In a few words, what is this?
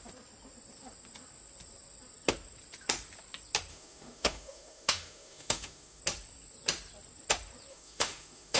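tool strikes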